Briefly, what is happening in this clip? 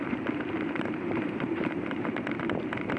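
Hoverboard rolling across floor tiles.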